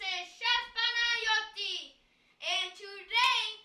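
A child's high voice singing in drawn-out, gliding phrases, with a short break about halfway through.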